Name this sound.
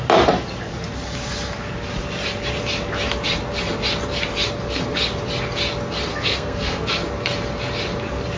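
cat drinking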